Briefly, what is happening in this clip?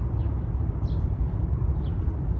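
Outdoor background.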